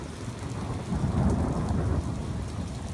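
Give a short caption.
Heavy thunderstorm rain pouring steadily.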